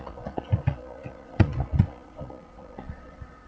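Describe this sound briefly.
Computer keyboard keystrokes and mouse clicks, irregular.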